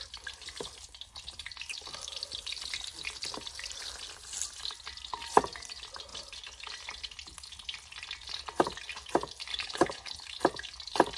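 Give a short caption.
Cleaver chopping on a wooden chopping block.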